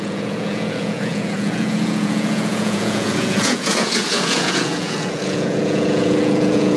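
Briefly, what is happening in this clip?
Race car engine, an open-wheel Indy-style car, running as it circles the roundabout: it grows louder and rises in pitch as it approaches.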